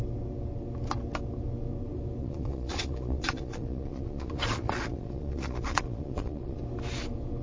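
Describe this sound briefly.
A steady low hum in the ceiling space, with light scrapes, rubs and clicks scattered through it from handling in the ceiling.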